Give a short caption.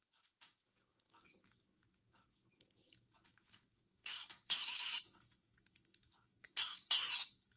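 Parrot chick being syringe-fed, giving short, high squawking begging calls.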